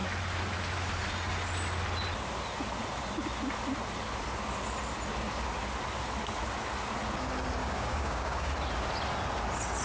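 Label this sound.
stream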